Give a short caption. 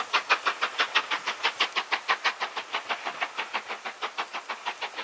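LMS Black Five 4-6-0 steam locomotive, a two-cylinder engine, working away with its train of coaches.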